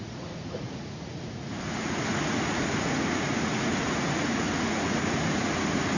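Low Force waterfall on the River Tees, flowing strongly, with a loud, steady rush of white water. It comes in suddenly about two seconds in, after a quieter stretch.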